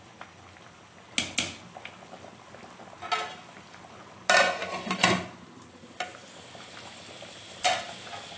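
Sambar bubbling at a boil in an aluminium pot, still frothing, with a steel ladle knocking against the pot and an aluminium lid clanking on and off. The loudest knocks come about halfway through.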